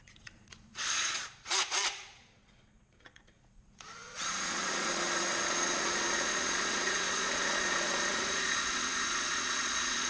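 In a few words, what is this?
drill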